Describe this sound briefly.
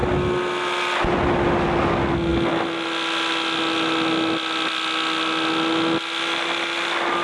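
Light aircraft's engine and propeller running steadily in flight.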